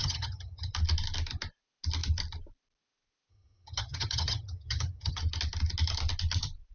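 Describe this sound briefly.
Typing on a computer keyboard in quick runs of keystrokes.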